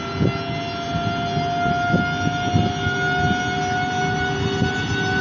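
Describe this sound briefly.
WAG-12B twin-section electric locomotive pulling away with a freight train, its traction motors and inverters giving a whine of several tones that slowly rise in pitch as it gathers speed. Over a rumble from the wheels there are a few scattered knocks.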